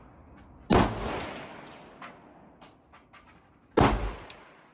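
Kalashnikov rifle fired twice in single aimed shots about three seconds apart, each sharp crack trailing off over about a second.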